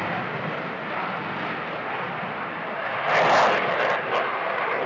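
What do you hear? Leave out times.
Eurofighter Typhoon F2's twin EJ200 jet engines roaring loudly through a display pass.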